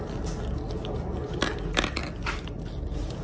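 Close handling noise from hands working a small toy right by the microphone: a low rumble with a few sharp clicks and crackles about one and a half seconds in.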